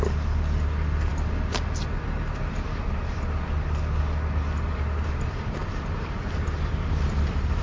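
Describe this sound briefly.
Wind buffeting the microphone as a steady low rumble.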